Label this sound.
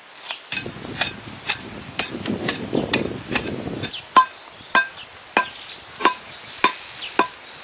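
chopping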